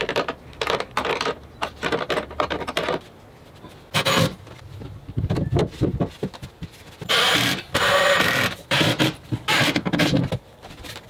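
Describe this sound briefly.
A string of irregular knocks, clatters and scrapes from plywood pieces and metal bowls being handled and set into place.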